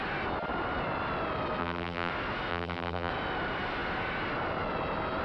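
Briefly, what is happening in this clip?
FPV quadcopter's brushless motors and propellers running in flight, heard from the onboard camera: a steady whine that wavers up and down in pitch with the throttle, over a loud rush of prop wash and wind.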